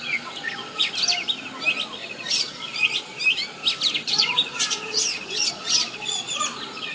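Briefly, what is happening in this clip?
Oriental magpie-robin singing.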